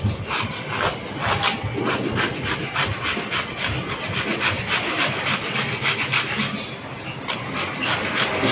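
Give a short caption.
Slate pencil being scraped with a small blade.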